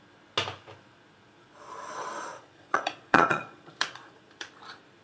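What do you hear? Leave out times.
A utensil knocking and scraping against a mixing bowl while the cheesecake filling is folded together with whipped cream: a string of sharp, irregular knocks.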